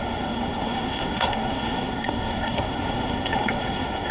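Scattered small clicks and ticks of a cat nosing and rubbing against a plastic bristle grooming brush, the sharpest click about one and a half seconds in.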